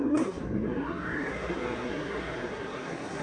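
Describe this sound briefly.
Hydraulic power unit of a 1964 Gebauer lift starting up. A few sharp clicks come from the relay controls.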